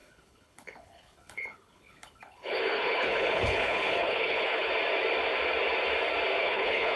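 A few button clicks and a short key beep on a Yaesu FT-817ND transceiver. About two and a half seconds in, the receiver's speaker cuts in with loud, steady static hiss and no station coming through; the antenna is not tuned in.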